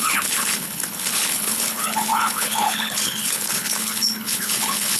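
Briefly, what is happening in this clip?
Fresh green coconut palm leaves rustling and crackling in short, irregular bursts as the woven nest is handled and shaped.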